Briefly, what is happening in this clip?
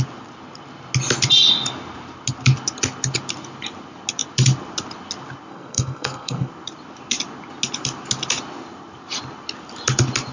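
Typing on a computer keyboard.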